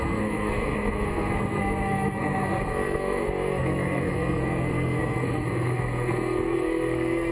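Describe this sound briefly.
Kawasaki GPZ 500's parallel-twin engine pulling along the road, its note climbing and dropping back over and over as the bike accelerates and changes gear, with steady wind rush at speed.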